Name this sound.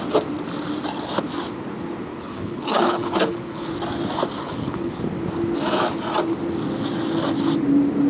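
adobe bricks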